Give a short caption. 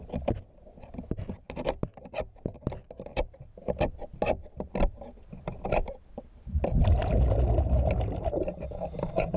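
Underwater close to a boat hull.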